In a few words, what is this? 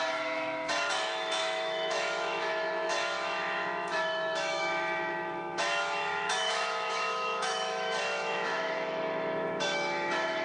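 church bells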